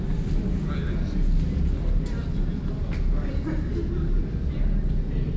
Brussels, Midi Station, a homeless person cant sleep here
Brussels, Midi Station, a homeless person can sleep here